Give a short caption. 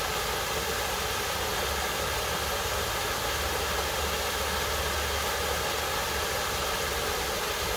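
Small waterfall pouring over a rock ledge into a stream: a steady rushing, splashing water noise.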